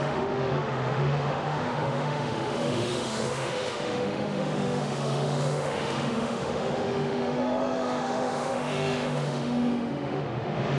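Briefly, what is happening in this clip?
Dirt-track race car engine running at speed around an oval, its note swelling and fading several times as the car laps past.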